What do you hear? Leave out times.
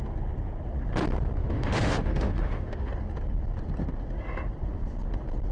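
Car driving on a snowy road, heard through a dashcam inside the cabin.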